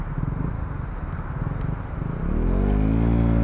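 A motor vehicle engine idling with an even low pulse, then revving up about two seconds in and holding a steady higher pitch as it pulls away, growing louder.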